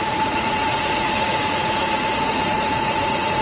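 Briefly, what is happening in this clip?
CNC lathe running and cutting a spinning metal part: a steady machine whine with one constant high tone over an even cutting hiss.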